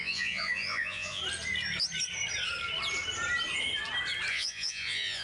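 White-rumped shamas (murai batu) singing, several birds at once: a dense, continuous run of short whistled notes and quick sliding phrases overlapping one another.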